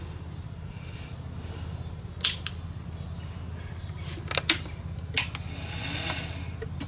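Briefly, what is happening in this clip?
Handling noises.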